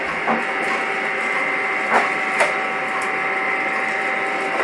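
Gene Cafe CBR-101 coffee roaster running near the end of a roast: a steady whir from its hot-air fan and turning roasting chamber, with a couple of constant tones. A few short, sharp clicks stand out, two of them close together about two seconds in.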